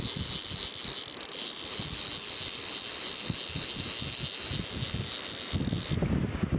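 River current rushing steadily, with wind buffeting the microphone in low gusts that grow stronger about five and a half seconds in.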